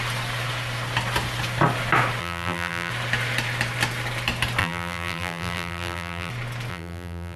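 Beaten egg sizzling in a rectangular tamagoyaki pan, with chopsticks tapping and scraping against the pan and a sharp knock about two seconds in. The sizzle fades and drops away about seven seconds in, leaving only light taps.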